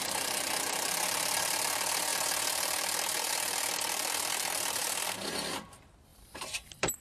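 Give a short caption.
Makita cordless impact driver turning a cheap hole saw into a car's sheet-metal body panel.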